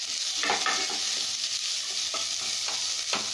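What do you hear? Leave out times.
Carrot strips, onion, garlic and ginger sizzling in oil in a nonstick pan while a wooden spatula stirs them, with irregular scrapes and knocks of the spatula against the pan over a steady sizzle.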